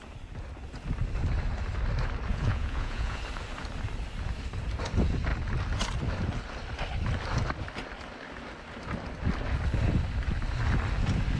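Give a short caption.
Mountain bike ridden over a rocky dirt trail: wind rumbling heavily on the microphone, with tyre noise and scattered clicks and clatter from the bike.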